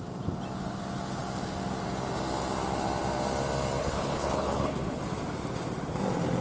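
Heavy diesel engines of a multi-axle goods truck and a state transport bus running past on a hill road, growing steadily louder. A second, louder engine note comes in near the end.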